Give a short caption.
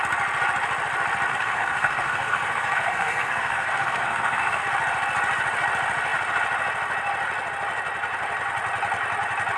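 Single-cylinder diesel engine of a two-wheel power tiller running steadily with a rapid, even firing beat, working under load as it drags a wooden leveling ladder over tilled soil.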